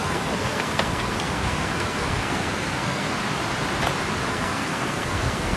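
Steady rushing of a waterfall, an even hiss that holds the same level throughout.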